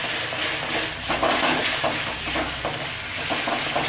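Wooden spatula stirring and scraping a thick onion-tomato masala paste around a metal kadai in short repeated strokes, about three a second, over a steady sizzle of the paste frying in oil.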